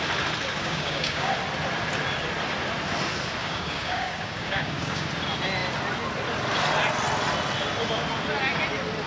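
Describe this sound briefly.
Street traffic with vehicles going by, mixed with the voices of people nearby; a steady, busy roadside din.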